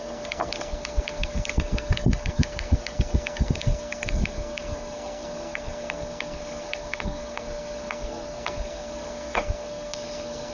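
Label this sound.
flipbook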